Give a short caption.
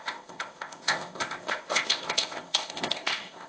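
Socket ratchet clicking in quick runs as it backs out a 12 mm bolt holding a motorcycle fuel tank, turned through a long extension.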